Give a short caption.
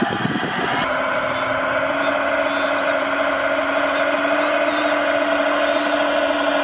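RC scale model O&K L25 wheel loader pushing its bucket into soil, its drive running steadily under load.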